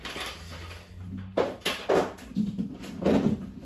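A low steady hum for about the first second and a half, then a series of sharp knocks and thuds, about five, as things are handled and set down.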